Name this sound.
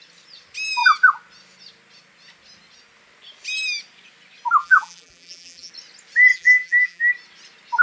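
bird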